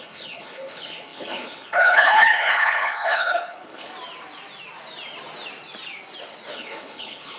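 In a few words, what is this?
rooster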